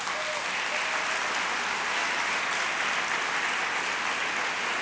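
Audience applauding: a steady, even clapping that starts at once and holds its level.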